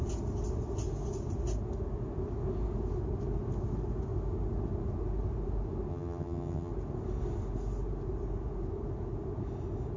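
Steady road and engine rumble of a car driving at speed, heard inside the cabin. A run of light ticks stops about one and a half seconds in.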